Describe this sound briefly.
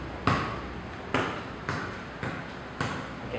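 Football being juggled keepy-uppy with bare feet and head.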